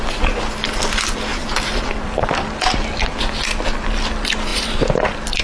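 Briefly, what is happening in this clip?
Close-miked biting and chewing of soft chocolate cake, with many irregular sticky mouth clicks and crackles.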